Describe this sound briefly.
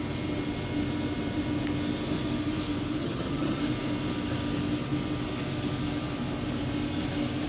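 Steady machinery hum with a strong low drone and a haze of fan-like noise, unchanging throughout.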